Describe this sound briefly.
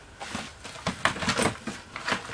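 Irregular knocks, clicks and rustles of gear being packed: a plastic storage tote and soft bags handled and loaded into a plastic Jet Sled on the snow.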